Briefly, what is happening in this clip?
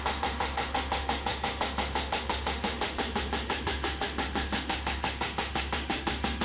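Hydraulic breaker hammer on a Cat mini excavator pounding a concrete floor in a fast, steady run of blows, over the low drone of the excavator's diesel engine.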